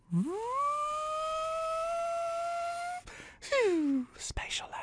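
A single voice-like pitched note swoops up, is held for about three seconds while it creeps slightly higher, then breaks off; a second, shorter note slides downward about a second later.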